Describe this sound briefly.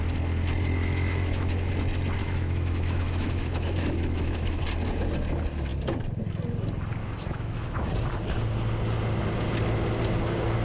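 Off-road go-kart engine running under throttle, heard from the driver's seat as the kart drives over rough dirt.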